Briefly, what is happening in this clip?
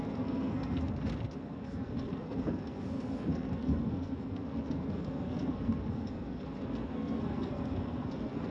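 Steady engine drone and tyre noise on a wet highway, heard from inside a moving vehicle's cab. A faint, even ticking sits above the drone.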